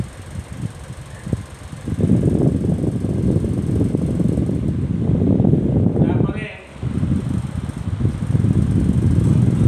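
Low, uneven rumble of air buffeting the microphone, starting about two seconds in and briefly dropping away near the seven-second mark.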